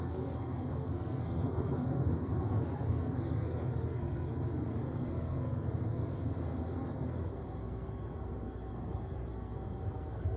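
John Deere combine with a draper header running while harvesting soybeans: a steady engine and threshing rumble. About seven seconds in, the sound drops a little and evens out, with a few light knocks near the end.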